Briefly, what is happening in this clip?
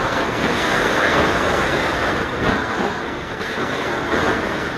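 Airflow rushing over the onboard camera's microphone on an unpowered slope-soaring RC glider in flight: a loud, steady rush that rises and falls with airspeed.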